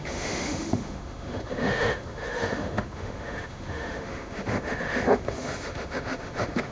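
Small knife cutting into grapefruit rind with faint scattered ticks, while the carver breathes and sniffs audibly through his nose in a few soft swells.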